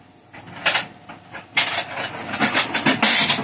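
Rummaging in a kitchen cupboard: plates clattering and scraping against each other as one is pulled out, loudest near the end.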